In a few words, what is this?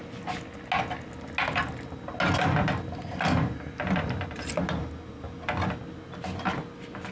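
fork on pan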